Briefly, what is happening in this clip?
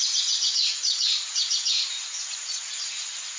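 Rainforest ambience of birds and insects.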